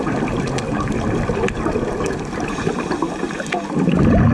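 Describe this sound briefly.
Underwater sound of a scuba diver breathing through a regulator.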